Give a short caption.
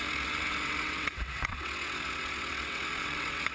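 Go-kart engine running on the move, heard from the kart itself.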